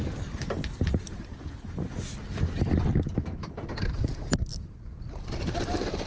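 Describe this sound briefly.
Hooked tuna splashing and thrashing at the surface beside a small boat, with wind noise on the microphone throughout.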